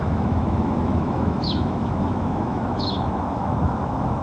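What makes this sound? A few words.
bird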